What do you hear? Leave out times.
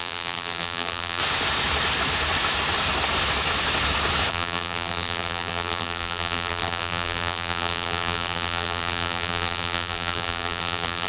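Small waterfall splashing into a shallow rock pool.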